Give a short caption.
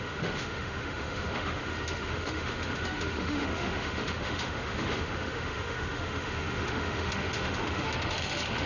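Sany SY75C excavator's diesel engine idling steadily.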